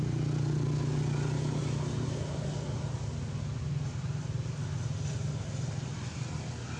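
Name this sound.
vehicle engine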